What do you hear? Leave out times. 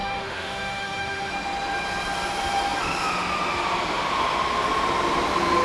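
CPTM Série 2000 electric multiple-unit train running past on the rails: a continuous rumble of wheels on track.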